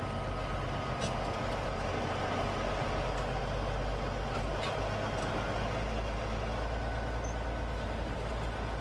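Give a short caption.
Semi-truck engine and road noise.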